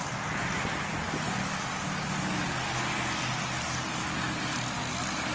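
A steady, low engine drone with a hiss of noise over it. There is one short tap about half a second in.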